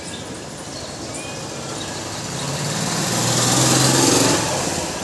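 A motor vehicle's engine approaching and passing close by. It grows louder over the first few seconds, is loudest about four seconds in, then drops away.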